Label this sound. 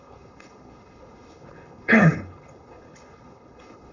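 throat clearing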